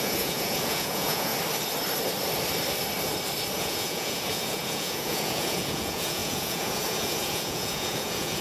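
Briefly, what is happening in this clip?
F/A-18 Super Hornet jet engines running on a carrier flight deck: a steady rumble with high whining tones.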